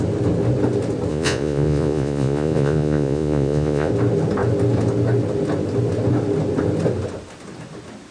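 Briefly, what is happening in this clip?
LG F10A8HDS5 direct-drive front-loading washing machine tumbling a wet load of denim: a steady motor hum with the load moving in the drum and occasional sharp clicks.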